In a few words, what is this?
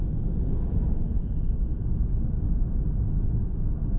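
vehicle interior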